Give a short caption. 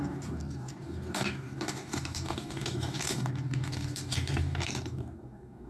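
A folded paper Zippo guarantee and instruction leaflet being handled and unfolded.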